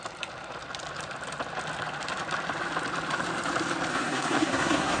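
Plastic wheels of a child's ride-on trike rolling down a concrete sidewalk, a rough rumbling grind that grows steadily louder as the trike approaches.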